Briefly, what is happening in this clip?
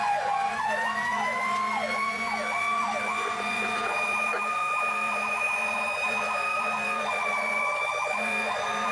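Fire engine running with sirens on, heard from inside the cab.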